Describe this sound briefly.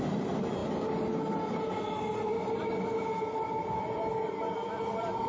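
A train running along the track.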